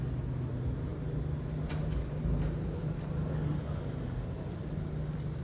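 Town-centre street ambience: a steady low hum with traffic-like noise, and one sharp click about two seconds in.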